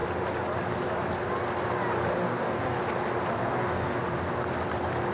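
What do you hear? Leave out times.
Steady seaside harbour ambience.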